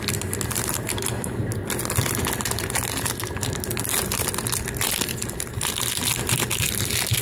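Thin clear plastic bag crinkling as fingers work a small toy figure out of it, with irregular crackles throughout and a sharper crackle about four and a half seconds in.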